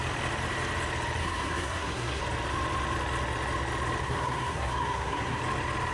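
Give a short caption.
Honda CBR900RR Fireblade's inline-four engine idling steadily.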